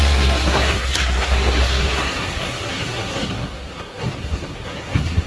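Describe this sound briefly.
A boat's engine runs with wind and water rushing past.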